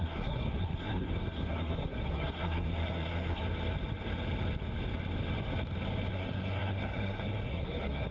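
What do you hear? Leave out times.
Yamaha XT1200Z Super Ténéré's parallel-twin engine running at road speed, heard from an onboard camera, under a steady rush of wind and road noise.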